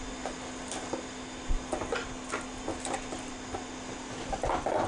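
Scattered small clicks and taps of parts being handled on a repair workbench, with a louder cluster of clicking and rustling near the end, over a steady faint electrical hum.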